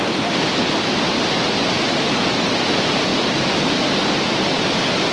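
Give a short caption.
Whitewater rapids rushing over rocks: a steady, even wash of water noise.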